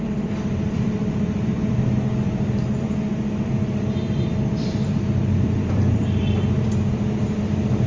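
Steady mechanical hum with a few held low tones, with a few faint clicks over it.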